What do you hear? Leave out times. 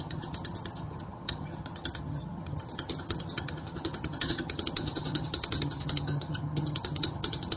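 Metal palette knife mixing and spreading thick acrylic paint on a board.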